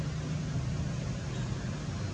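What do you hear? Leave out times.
Steady low droning rumble like nearby engine or traffic noise.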